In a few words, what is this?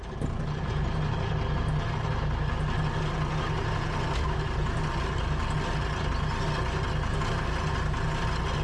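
tractor engine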